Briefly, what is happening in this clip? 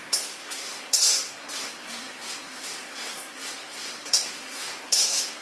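Cornflakes frying in hot oil in an iron wok, a steady sizzle, with a wire-mesh skimmer stirring through them and scraping against the pan several times.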